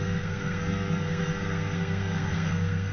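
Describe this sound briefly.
Engine and pusher propeller of a flexwing microlight flying boat droning steadily in flight, with wind rushing over the microphone.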